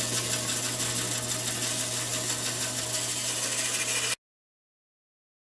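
Woodworking bandsaw running at speed, a steady whir with a low hum. It cuts off suddenly about four seconds in.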